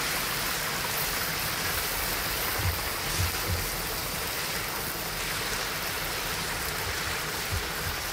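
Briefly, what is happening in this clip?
A faint, steady rush of water.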